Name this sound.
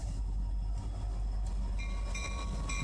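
freight train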